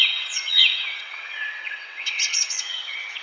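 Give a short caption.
Several birds chirping and singing in short, overlapping whistled phrases over a faint steady hiss, going on throughout.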